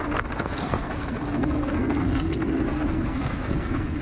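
Mountain bike rolling downhill over grass and dirt: wind buffeting the camera microphone, with tyre rumble and a wavering low hum, broken by small knocks from bumps in the ground.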